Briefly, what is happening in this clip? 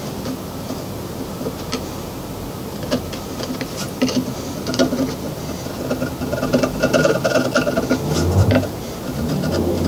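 Chisel scraping torch-softened paint off a small engine's base: faint, irregular scratching with scattered light clicks.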